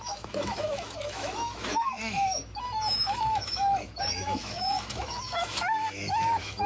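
Black German Shepherd puppies whining: short, high whimpers repeating about twice a second, with a couple of sharp knocks.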